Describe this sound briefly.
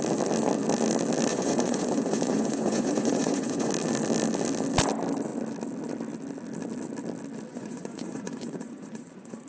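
A 44 lb (20 kg) granite curling stone sliding down pebbled ice.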